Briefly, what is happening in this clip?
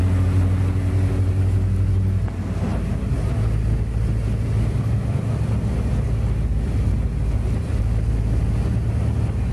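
Route minibus running in traffic, heard from inside the passenger cabin: a steady low engine hum with road noise, the engine note rising a couple of times as it pulls away and picks up speed.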